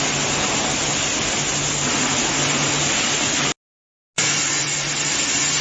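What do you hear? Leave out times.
Robotic MIG welding arc, wire-fed, running a long continuous seam on heavy steel: a steady hiss and crackle with a low hum underneath.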